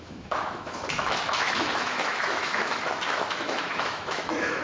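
Audience applauding, the clapping starting abruptly about half a second in and fading out near the end.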